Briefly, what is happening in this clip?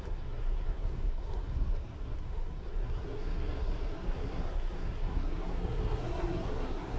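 Interior ride noise of a 2015 Gillig Advantage transit bus under way: a loud, steady low rumble of drivetrain and road.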